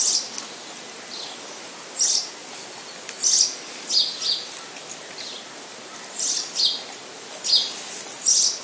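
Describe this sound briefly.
A dog tearing and chewing grass: faint, irregular crisp snaps and crunches.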